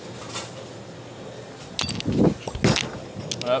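A bowler's approach steps, then a heavy thud about three seconds in as the Roto Grip Exotic Gem bowling ball lands on the lane at release; the thud is the loudest sound, and the ball then rolls away down the lane.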